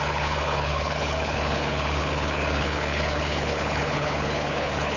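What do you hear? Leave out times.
Zetor Forterra 140 HSX tractor's diesel engine running steadily under load while ploughing.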